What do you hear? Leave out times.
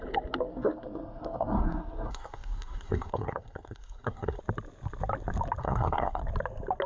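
Muffled underwater sound picked up by a camera held below the surface: gurgling and bubbling water.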